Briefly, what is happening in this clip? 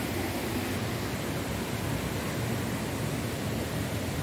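Stream rushing over rocks and small cascades: a steady, even rush of water.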